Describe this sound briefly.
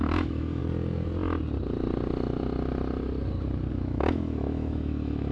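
Honda XRE 300's single-cylinder engine running under way, revving up and down with the throttle.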